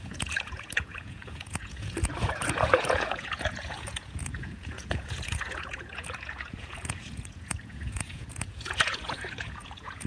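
Paddle strokes from a stand-up paddleboard on calm water: the blade dipping and pulling, water swishing and dripping, with many small clicks and knocks. Louder swishes come about two to three seconds in and again near nine seconds in.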